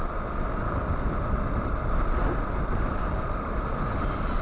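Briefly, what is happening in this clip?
Yamaha Lander 250 single-cylinder motorcycle engine running at cruising speed, heard from a helmet-mounted camera with heavy wind and road noise over it.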